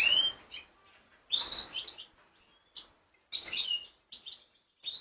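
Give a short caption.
European goldfinches calling.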